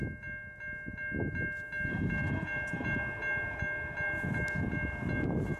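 Railway level crossing warning bells ringing steadily, with low gusts of wind buffeting the microphone.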